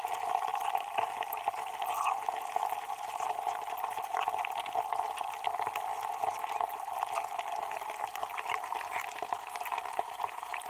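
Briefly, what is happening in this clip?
A melting block of ice submerged in water, heard through contact microphones frozen inside it: a steady, hollow fizzing hiss thick with tiny ticks and pops. Now and then a sharper crack stands out.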